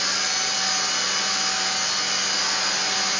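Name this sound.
RC helicopter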